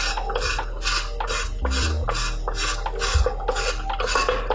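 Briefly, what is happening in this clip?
Threaded insert of a billet rotary engine plate being unscrewed with the locking tool.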